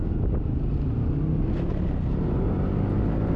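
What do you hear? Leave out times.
Yamaha NMAX scooter's single-cylinder engine running on the move, with heavy wind noise on the microphone; the engine note rises and falls with the throttle.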